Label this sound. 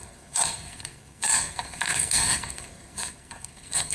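slime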